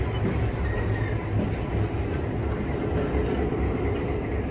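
EMD FP7 diesel locomotive's 16-cylinder two-stroke prime mover running steadily, heard up close beside its engine-room grilles, with most of the sound low and deep.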